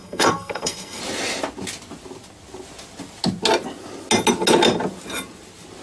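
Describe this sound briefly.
Scattered metal clanks, knocks and scraping from tools and a milled metal workpiece being handled at a stopped lathe.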